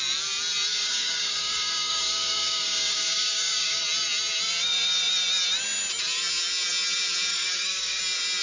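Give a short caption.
Small high-speed rotary tool spinning a fine Scotch-Brite pad against the aluminum housing of a straight grinder.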